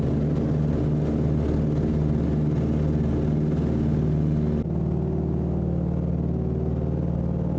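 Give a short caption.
Beech 18's twin radial engines heard from inside the cabin, running loud and steady with a deep, even pulse.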